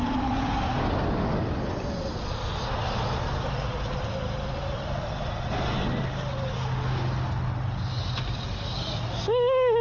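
Sur Ron Light Bee electric dirt bikes riding and jumping, the motor whine gliding up and down with the throttle over wind noise and a steady low hum. Near the end a sudden, much louder pitched sound arches up and falls away in under a second.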